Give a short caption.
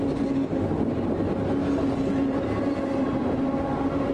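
Autorack freight cars rolling past close by: loud, steady rumble and rattle of steel wheels on rail, with a steady droning ring over the rush.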